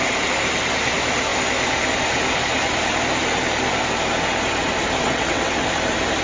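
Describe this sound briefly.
Band sawmill running and sawing a teak log lengthwise.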